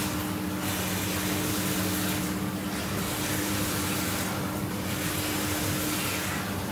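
Jacuzzi whirlpool bathtub running in bubble-massage mode: a steady motor hum under churning, bubbling water, with water pouring in from the tub spout. The hiss of the bubbles dips and swells about every two seconds.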